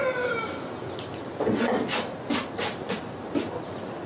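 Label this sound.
rooster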